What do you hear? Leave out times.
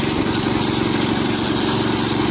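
Small single-cylinder petrol engine running steadily as it drives a walk-behind corn cultivator through the soil.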